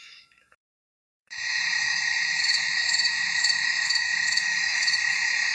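A dense chorus of frogs calling steadily, with a high, even ringing note. It starts abruptly about a second in, after a moment of dead silence.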